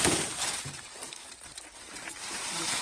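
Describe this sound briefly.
Rustling and scraping of a green plastic shade net as a cobra is pulled out from under it.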